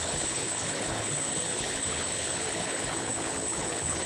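Turbine helicopter with a two-bladed main rotor running on the ground with its rotors turning: a steady rotor and engine noise with a thin, steady high turbine whine over it.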